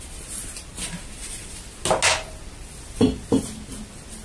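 A glass jar's plastic screw lid being taken off and the jar handled: a couple of sharp clicks about two seconds in, then two duller knocks about a second later.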